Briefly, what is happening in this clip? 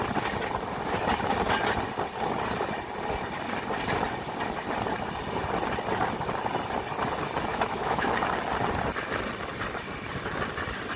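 Passenger express train running at speed, heard from an open coach doorway: a steady rumble of wheels on rail.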